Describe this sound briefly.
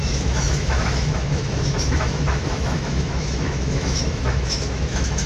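Passenger train running on the rails, heard from inside the carriage: a steady low rumble of wheels and running gear, with scattered irregular clicks from the track.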